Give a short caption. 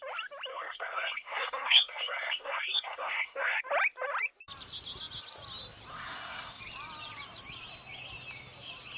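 A string of different animal calls.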